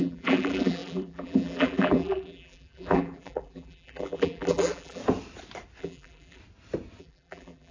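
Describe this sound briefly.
Items being moved by hand on a shelf, among them a wooden shelf riser and cardboard manga box sets being set down and slid into place: scrapes, rustles and light knocks in several bursts.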